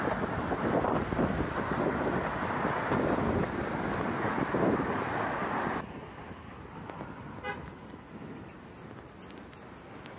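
Steady traffic noise of cars passing on a multi-lane road, with wind on the microphone, for about six and a half seconds. After that it drops to a quieter street scene with a short vehicle horn toot about seven seconds in, and high chirping from then on.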